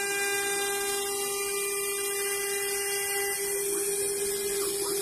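Cast-iron CNC-4040 milling machine milling aluminium plate with an end mill: a steady high whine with overtones from the spindle and cut, over a steady hiss.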